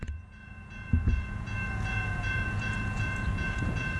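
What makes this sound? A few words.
train horn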